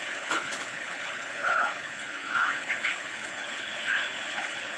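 Steady sizzling hiss of a sugary nut mixture cooking in a hot pan, with a few brief louder blips over it.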